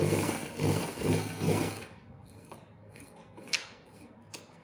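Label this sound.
sewing machine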